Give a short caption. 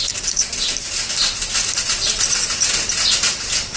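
Irregular rustling with light clicks and taps from hands handling small objects on a cloth surface.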